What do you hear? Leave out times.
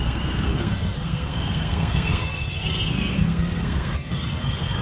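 Dense, stop-and-go road traffic: a steady low rumble of idling motorcycles, cars and trucks, with vehicle horns tooting briefly at intervals.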